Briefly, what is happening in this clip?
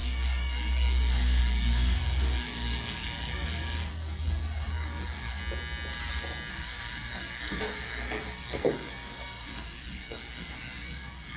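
Electric hair trimmers buzzing steadily as they trim a beard and neckline.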